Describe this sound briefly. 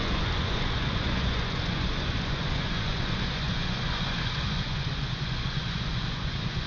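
Falcon 9 first stage's nine Merlin 1D rocket engines firing during ascent: a loud, steady rumble that slowly fades as the rocket climbs away.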